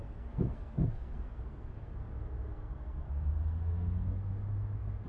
Standing under Vytautas The Great bridge in Kaunas. Dripping water from above...
Kauno miesto savivaldybė, Kauno apskritis, Lietuva